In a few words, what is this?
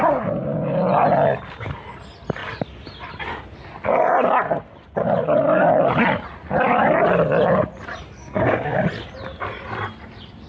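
dog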